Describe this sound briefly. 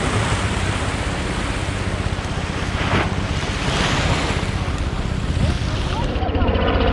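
Sea waves washing and splashing against the boulders of a rock breakwater, mixed with wind buffeting the microphone, growing louder as it goes.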